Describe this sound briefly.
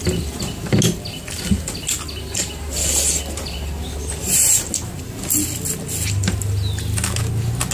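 Close-up eating sounds of someone chewing fried chicken and rice eaten by hand, with many short sharp mouth clicks and smacks scattered throughout.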